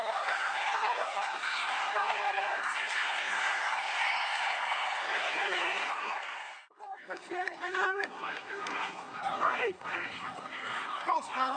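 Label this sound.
crowd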